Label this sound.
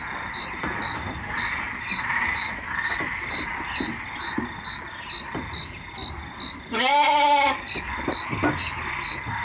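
air pistol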